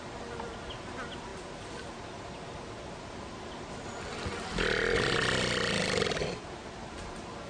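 Sika stag's gurgle, the rutting call a stag aims at a rival: one loud, harsh call about two seconds long, starting a little past the middle.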